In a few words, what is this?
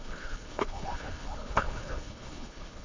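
clicking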